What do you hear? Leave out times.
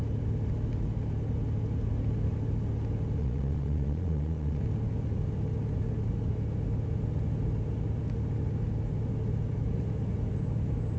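Peterbilt 379's Detroit Series 60 inline-six diesel on straight pipes, running at a steady highway cruise: an even, unchanging low drone and hum, heard from inside the cab along with road noise.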